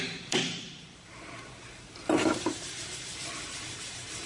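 Small hand carving tool chip-carving a wooden longrifle stock, its point cutting and prying into the wood: two sharp clicks near the start, then a short run of clicks and scrapes a little past halfway.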